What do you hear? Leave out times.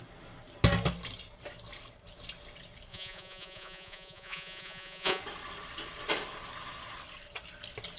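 Tap water running steadily into a sink, with a few sharp knocks.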